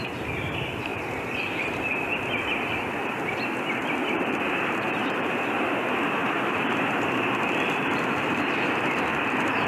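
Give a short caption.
Steady forest ambience at an eagle's nest: a constant hiss with faint, scattered bird calls through it and a few soft low bumps.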